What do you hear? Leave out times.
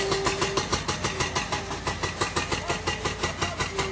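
Bobcat skid-steer loader's diesel engine running as its bucket scrapes up sod and soil.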